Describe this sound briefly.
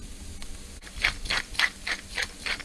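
Red pepper flakes shaken from a small spice container over a cast-iron skillet of browning plant-based ground meat.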